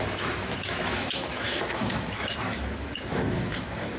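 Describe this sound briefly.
Close-up eating sounds of a person chewing a mouthful of cured pork and rice: wet smacking and crackling mouth noises with many small clicks and a few short breathy smears.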